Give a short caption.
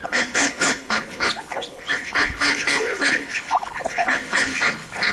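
Flock of chickens clucking and squawking while pecking at grain, many short calls one after another.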